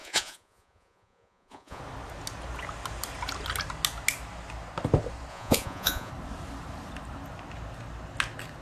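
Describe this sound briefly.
Plastic takeout food container being handled and opened, with a quick run of sharp clicks and crackles. After a brief lull, a steady room hum sets in, with a few light clinks of a metal spoon in a bowl of rice.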